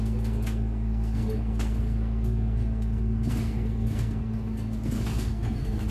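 Moving bus heard from inside the cabin: a steady low engine and road drone with a constant hum, and a few short clicks and rattles.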